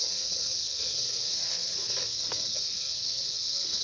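Steady high-pitched drone of insects in the forest canopy, with a couple of faint clicks about two seconds in.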